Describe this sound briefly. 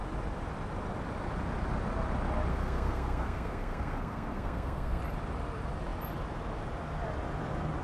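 Road traffic on a town high street: cars and a van driving past, a steady rumble of engines and tyres that swells and fades as each vehicle goes by.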